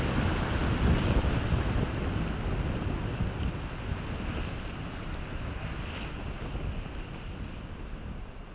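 Wind rumbling on the microphone over sea surf washing against the shore, gradually getting quieter.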